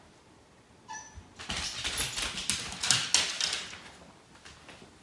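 A Cocker Spaniel gives one short whimper about a second in, then a stretch of light tapping and rustling as the dog and a person move across a wooden floor.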